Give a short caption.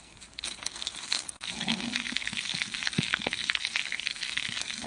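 Flour-coated whole bluegill frying in hot vegetable oil and butter in a cast-iron skillet.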